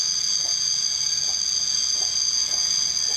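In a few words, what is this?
rooster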